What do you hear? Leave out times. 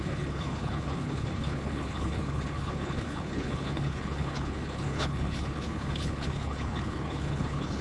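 Heavy vehicle engine idling steadily.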